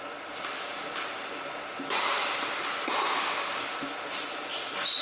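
Tennis balls struck by rackets and bouncing on an indoor hard court, the sharp hits echoing in the hall, the loudest about two seconds in. Short high squeaks of sneakers on the court come around three seconds in and near the end.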